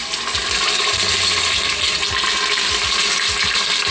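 Pieces of beef chuck sizzling in hot oil in an Instant Pot on its sauté setting: a steady crackling hiss that starts suddenly as the meat goes into the pot.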